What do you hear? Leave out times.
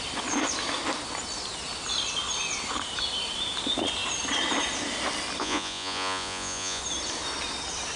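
Forest birds calling: short high double chirps repeat throughout.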